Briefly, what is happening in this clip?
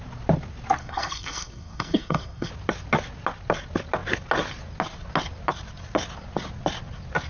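A flat metal scraper knocking and scraping on wooden sugar moulds while thick cooked coconut sugar is spread into the cups.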